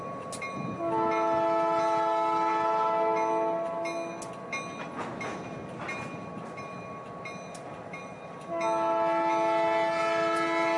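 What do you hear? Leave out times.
Locomotive multi-chime air horn sounding four long blasts with several steady tones together, over the rumble of a slow-moving freight train.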